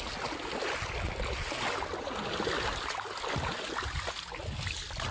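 Shallow river water splashing and sloshing around hands and legs as people wade and feel under rocks for fish by hand, many small splashes over a steady wash of water.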